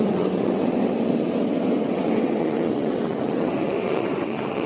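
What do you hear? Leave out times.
Honda ADV 160 scooter's single-cylinder engine running while riding in traffic.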